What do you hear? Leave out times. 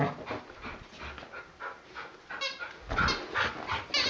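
Red rubber squeaky ball toy being squeezed repeatedly in a dog's jaws.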